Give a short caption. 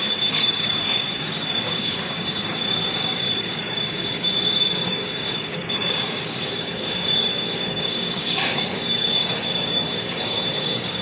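Loose soil being scraped and dug by hand with a small tool, over a continuous high-pitched whine.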